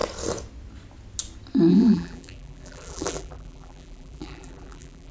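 Close-up eating sounds: a spoonful of coconut-milk kolak broth being sipped, with a few sharp wet mouth clicks and smacks, and a short hummed 'mm' about two seconds in.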